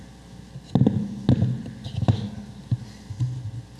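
Four dull thumps from a microphone being handled, spread unevenly over about two seconds, over a faint hum, while the room works on a microphone that Zoom listeners could not hear.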